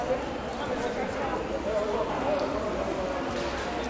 Basilique de Saint-Denis, Saint-Denis, France - Metro Saint-Denis Basilique & Carrefour
This recording is one of a series of recording mapping the changing soundscape of Saint-Denis (Recorded with the internal microphones of a Tascam DR-40).